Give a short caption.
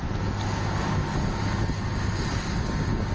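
Motorboat under way: its engine runs steadily with a low drone while wind buffets the microphone.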